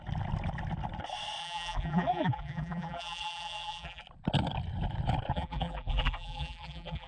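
Scuba diver breathing through a regulator underwater: two hissing inhalations about two seconds apart, each followed by exhaled bubbles gurgling and rumbling, the bubbling heaviest in the last few seconds.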